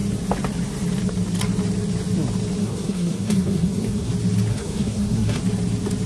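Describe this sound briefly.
A steady low mechanical hum with scattered light clicks and taps.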